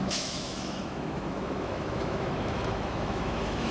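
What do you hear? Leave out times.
Heavy diesel tractor-trailer trucks running under load on a steep road, their engines a steady low drone that shifts in pitch as they pass.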